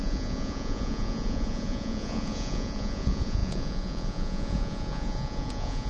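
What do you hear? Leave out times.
Subway train heard from inside the car as it slows into an underground station.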